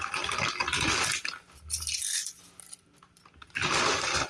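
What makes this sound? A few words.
potato chips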